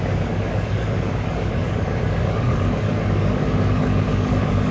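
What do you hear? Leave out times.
Diesel engine of a crawler loader running steadily under load with a low hum.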